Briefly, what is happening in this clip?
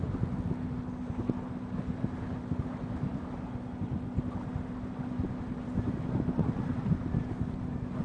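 Outboard motor of a small fishing boat idling with a steady low hum, with wind rumbling on the microphone.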